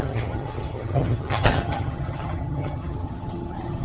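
Elevator car descending, its ride giving a steady low hum, with a short clatter of clicks about one and a half seconds in.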